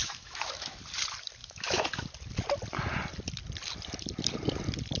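Water splashing and sloshing in irregular bursts as a cast net is hauled up out of a river.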